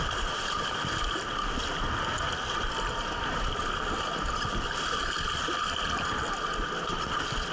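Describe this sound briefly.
River water rushing and lapping around a float on the river, with wind buffeting the action camera's microphone.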